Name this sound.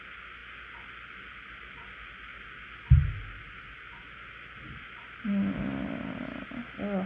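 cat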